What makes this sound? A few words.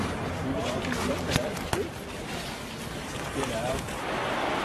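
flowing water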